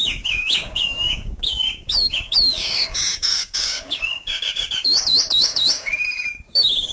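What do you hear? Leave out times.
Asian pied starling (pied myna) singing loudly and at length: fast strings of sharp whistles sweeping up and down, mixed with harsh chattering notes. It sings in long runs broken by two short pauses.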